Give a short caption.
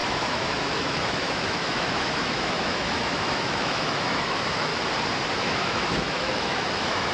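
Water rushing and splashing under an inflatable tube sliding down a water slide, a steady loud rush with wind on the microphone.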